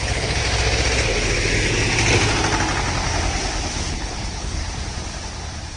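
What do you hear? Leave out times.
Vehicles driving through deep floodwater: engine rumble and the rushing splash of water thrown up by the tyres.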